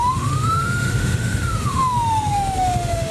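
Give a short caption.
Ambulance siren on a slow wail: a single tone rises quickly.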